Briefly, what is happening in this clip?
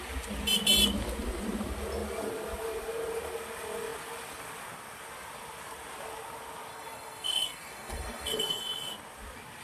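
Road traffic with a low rumble of engines and tyres, and vehicle horns honking.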